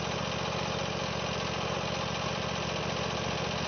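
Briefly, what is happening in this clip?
Kohler lawn tractor engine running steadily just after an oil and filter change, pumping oil into the new, empty filter.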